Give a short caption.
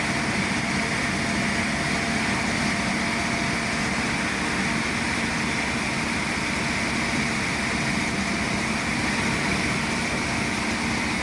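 Bruce SGV-400 vibratory pile hammer running while it drives a steel sheet pile, a steady loud mechanical drone mixed with the engine of its hydraulic power pack.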